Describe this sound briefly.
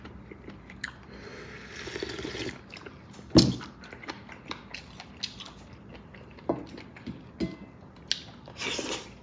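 Close-up eating sounds: a person chewing and biting.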